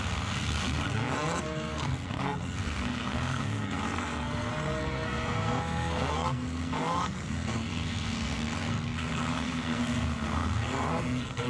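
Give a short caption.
Several demolition-derby cars' engines running and revving together in a pile-up, the revs rising sharply a few times.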